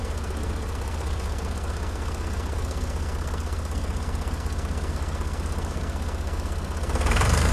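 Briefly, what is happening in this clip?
Tractor engine running at a steady idle with an even low knocking beat.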